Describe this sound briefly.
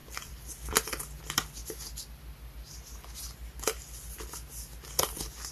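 A bundle of translucent die-cut flower stickers being flexed and fanned between the fingers: faint, scattered crisp crackles and rustles, with a few sharper snaps.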